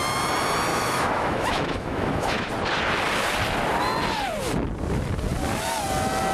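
Brushless motors and props of a 5-inch FPV quadcopter (Cobra 2204 2300KV motors, Dal 5040 props) whining, the pitch rising and falling with the throttle and dropping sharply about five seconds in, under heavy wind rush on the onboard camera's microphone.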